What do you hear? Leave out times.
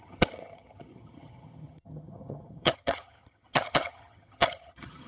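Saiga 12 semi-automatic 12-gauge shotgun firing a string of about a dozen shots at a quick, uneven pace, each a sharp loud crack with a short echo, in two runs split by a brief pause. The action cycles and ejects a shell after each shot.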